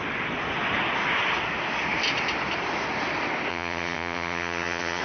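Strong wind blowing steadily in a continuous roar, gusting hard against the microphone in the first half-second. A faint click about two and a half seconds in.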